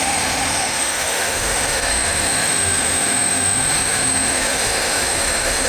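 Wood router's brushed universal motor, fitted with a new armature and carbon brushes, running steadily at speed with a high whine on a bench test run. The brushes run without sparking, a sign that the repair has cured the armature sparking fault.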